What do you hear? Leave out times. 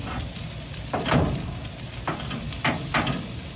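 Marinade sizzling on meat over the hot smoker: a hiss that starts suddenly and slowly dies down. A handful of sharp knocks and clicks come through it.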